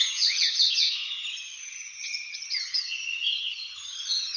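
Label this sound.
birds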